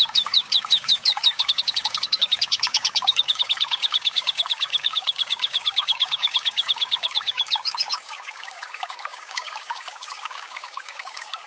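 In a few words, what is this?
lovebird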